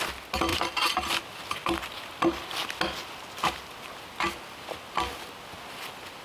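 Long-handled bark-peeling tool knocking and scraping against a log as bark is stripped off. After some scraping and clicks in the first second and a half come six sharp woody knocks, each under a second apart, stopping about five seconds in.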